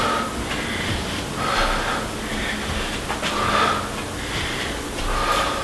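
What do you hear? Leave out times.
A man breathing hard and rhythmically under exertion.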